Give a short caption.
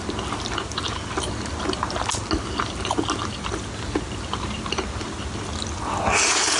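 Close-up mouth sounds of a person eating instant noodles in curry broth: small wet chewing clicks and smacks throughout.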